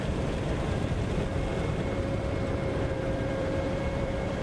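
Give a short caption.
Massey Ferguson 9380 Delta combine harvester running steadily while harvesting, with a steady whine over the engine.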